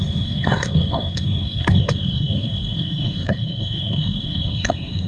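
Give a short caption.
Night insects chirping steadily. A knife saws through grilled steak on a plastic cutting board in a quick run of rasping strokes, with a louder scrape just after. Later come a few scattered sharp clicks of utensils.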